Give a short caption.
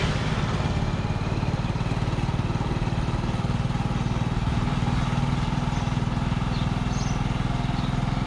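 Small motorbike engine running steadily on the move.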